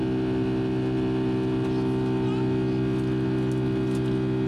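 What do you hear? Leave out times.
Boeing 757-200's Pratt & Whitney turbofan engine heard from the cabin during the climb-out after takeoff. It is a loud, steady drone made of several humming tones layered over a rushing noise.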